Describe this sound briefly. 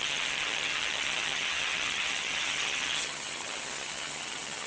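Steady rushing of water from a waterfall.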